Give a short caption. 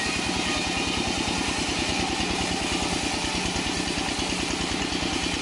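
A sawmill's vertical band saw running steadily while planks of waru wood are fed through the blade. Its drive makes a constant engine-like drone with a fast, even pulse.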